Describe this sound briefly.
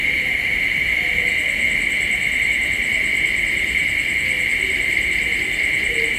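Night insects, crickets, chirring steadily in several continuous high-pitched layers.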